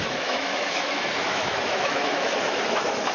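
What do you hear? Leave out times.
A steam-hauled train of passenger carriages rushing past close by, wheels clattering over the rails with a steady loud rush.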